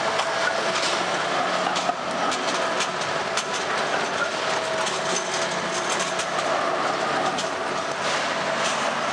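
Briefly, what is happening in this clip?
Green BVB Basel tram rolling over curved street track, its steel wheels squealing in a steady high tone above the rumble of the wheels on the rails.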